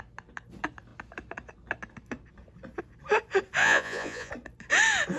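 Domestic cat vocalising: a run of rapid, irregular clicking chatter for about three seconds, then a few short meow-like calls that rise and fall in pitch near the end.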